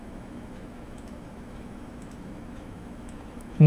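A few faint, isolated computer mouse clicks, spaced irregularly over a quiet room background.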